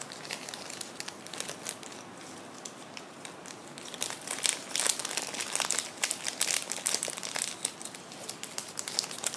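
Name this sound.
plastic wrapping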